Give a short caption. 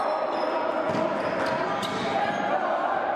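A basketball bouncing on a hardwood gym floor during play, many short thuds, under a constant hum of indistinct voices from players and spectators in the hall.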